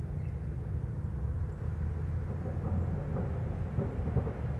Beselich Niedertiefenbach, Ton - forest ambience /w distant sounds of work
Saturday early afternoon at the pond, distant sounds of work and maybe traffic
(Sony PCM D50, Primo EM172)